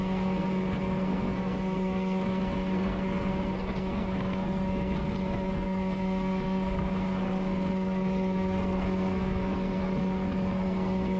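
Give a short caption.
Mirocopter SCH-2A coaxial ultralight helicopter in cruise flight, heard from on board: engine and rotors running at a constant pitch, a loud, even drone that does not change.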